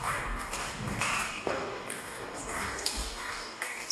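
Table tennis rally: a plastic ball struck by bats and bouncing on the table, several sharp clicks at an uneven pace.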